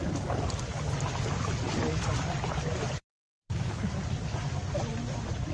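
Steady outdoor background noise with a low rumble and scattered faint clicks, cut off by a half-second of dead silence a little under halfway through.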